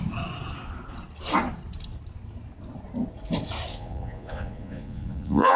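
Small dogs scuffling on concrete, their collar tags and leash jingling, with one loud bark near the end.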